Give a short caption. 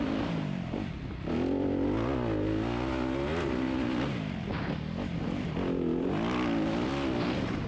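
Enduro motorcycle engine heard close from on board, revving hard and easing off again and again.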